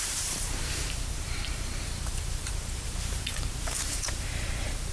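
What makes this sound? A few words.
craft supplies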